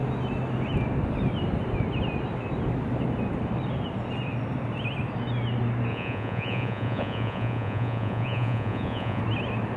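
Outdoor nature ambience: small birds chirping in short, high calls, a few every second or so, over a steady background hiss and a low hum.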